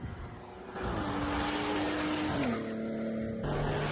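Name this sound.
car engine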